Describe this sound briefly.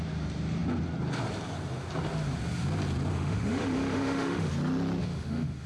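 Off-road race vehicles' engines revving hard over dirt and mud, the pitch rising and falling repeatedly with throttle and gear changes.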